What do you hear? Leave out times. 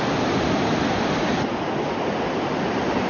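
Ocean surf: a continuous wash of breaking waves, steady and loud.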